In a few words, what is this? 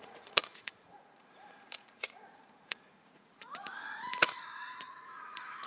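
dart gun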